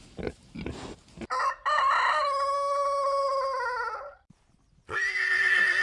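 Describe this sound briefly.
Farm animal calls in turn.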